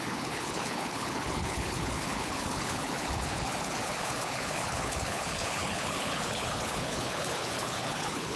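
Heavy rain falling steadily on a paved driveway and parked cars: a dense, even hiss with many small drop hits.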